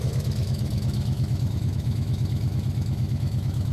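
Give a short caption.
1966 Ford Mustang engine idling steadily.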